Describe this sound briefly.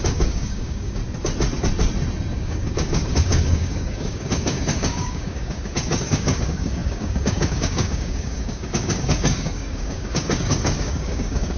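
Freight train cars rolling past close by, the wheels clicking over rail joints in regular clusters as each car's trucks go by, over a steady rumble.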